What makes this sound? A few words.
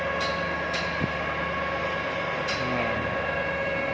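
machinery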